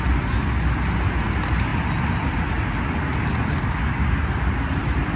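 Steady outdoor rumble and hiss in woodland, with a few faint bird chirps about one to one and a half seconds in and a few faint ticks as wild garlic leaves are picked by hand.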